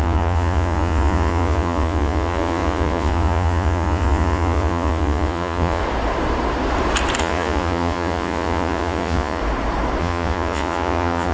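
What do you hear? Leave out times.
Wind rumble on the microphone and road noise from a moving bicycle, with passing traffic and a few brief knocks.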